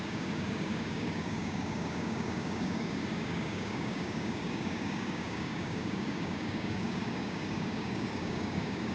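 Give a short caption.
Passenger train hauled by an EP07 electric locomotive, giving a steady rumble that holds at the same level throughout.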